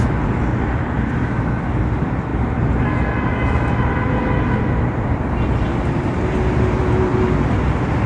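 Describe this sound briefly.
Steady outdoor traffic hum.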